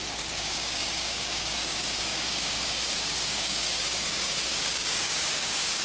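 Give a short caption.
Mini combine harvester running steadily as it cuts wheat: a steady engine hum under a loud, even rushing noise from the machine.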